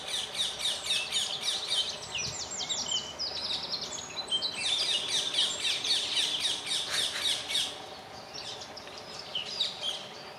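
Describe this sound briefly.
Small songbirds chirping and twittering in quick runs of high calls, coming in bouts with short gaps, over a steady low background hum.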